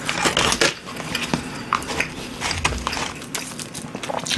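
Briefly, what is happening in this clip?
Close-miked eating sounds: chopsticks clicking against a rice bowl, the crinkle of a sheet of dried laver (gim) and chewing.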